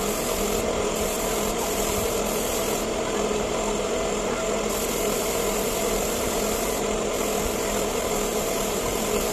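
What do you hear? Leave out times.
Compressed-air spray gun hissing steadily as it sprays wood finish onto a timber bed frame, over a steady hum. The high part of the hiss drops out briefly a few times.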